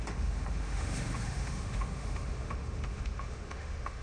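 Car engine and cabin rumble, steady and low, heard from inside the car, with a light regular ticking about twice a second.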